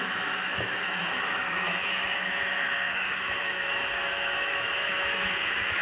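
PureClean robot vacuum running across a hard floor: a steady whir from its suction fan and brushes, with a couple of faint clicks about a second in and near the end.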